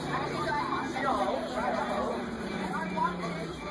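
Young passengers talking and chattering inside a moving school bus, over the steady hum of the Crown Supercoach Series 2 bus's engine, which drops in pitch near the end.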